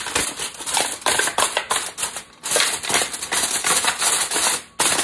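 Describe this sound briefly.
Aluminum foil crinkling and crackling as it is pressed and crimped down around the edges of a baking pan: a dense run of small crackles, broken by a few short pauses.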